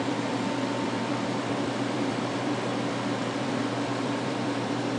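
Steady low hum with a fan-like whir over it, unchanging throughout: radio-room equipment running.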